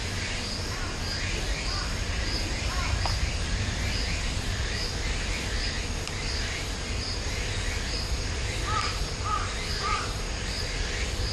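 Outdoor ambience: an insect chirping in a steady pulse, about three chirps every two seconds, over a low steady rumble. Three short chirps from another creature sound about eight and a half to nine and a half seconds in.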